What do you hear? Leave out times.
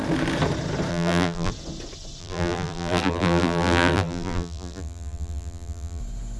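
Electrical cable being pulled by hand along wooden porch rafters, rustling and scraping in uneven bursts.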